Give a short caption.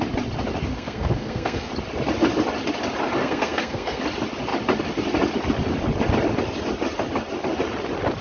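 Passenger train running at speed, heard from the side of one of its coaches: a steady rumble of wheels on rail with irregular clattering clicks over the rail joints.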